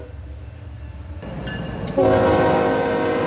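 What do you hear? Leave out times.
Diesel freight locomotive air horns sounding a horn salute: short paired toots and longer blasts of a multi-note chord, with a low engine rumble underneath.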